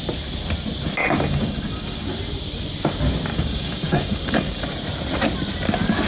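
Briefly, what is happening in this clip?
Corelle ceramic mugs knocking and clinking against each other and the table as they are picked up and handled.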